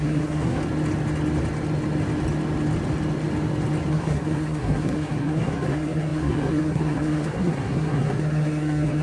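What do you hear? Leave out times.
25 hp Johnson outboard motor running at a steady cruising speed with an unchanging pitch, pushing a jon boat across choppy water, over a steady hiss of wind and water.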